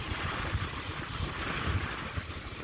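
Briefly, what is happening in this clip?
Wind buffeting the microphone in gusts, over waves breaking and washing across rocks.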